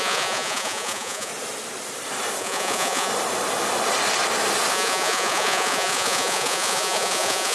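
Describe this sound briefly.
Sea waves breaking and washing up.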